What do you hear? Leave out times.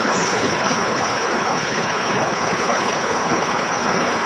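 Crickets chirring in a steady, high-pitched, unbroken trill.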